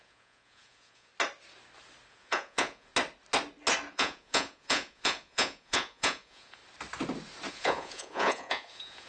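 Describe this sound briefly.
A hammer driving a steel pin into the cast-steel lower door hinge of a 1967 Ford Mustang: a few separate blows.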